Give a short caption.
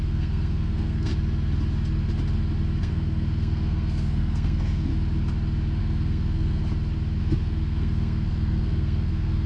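Diesel engine idling steadily, a low drone heard inside a semi-truck cab, with a few light knocks as things are moved about.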